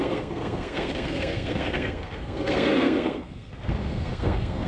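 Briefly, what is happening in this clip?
Snowboard scraping and carving across packed snow in a series of turns.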